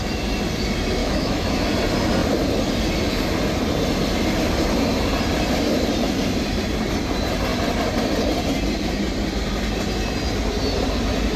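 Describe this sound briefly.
Freight cars rolling past at a grade crossing: a steady rumble and clatter of steel wheels on rail.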